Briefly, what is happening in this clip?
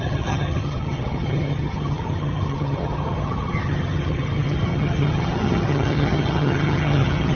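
Steady rumble of road traffic on a busy city street.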